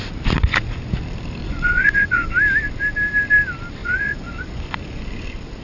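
A sharp knock about half a second in, then a person whistling a short tune of held notes and little slides for about three seconds.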